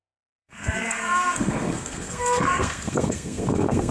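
Dairy cows mooing in a barn, several held calls overlapping, starting just under a second in. Knocks and clatter grow louder over the last second.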